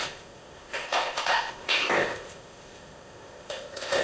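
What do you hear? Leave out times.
Coins going into a Lars Berg Spar 7 coin-flick machine and rattling through its mechanism.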